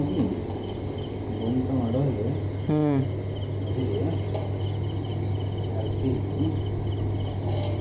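Crickets chirping steadily, a fast pulsing high trill, over a steady low hum. A brief loud voice-like call about three seconds in, with faint voices now and then.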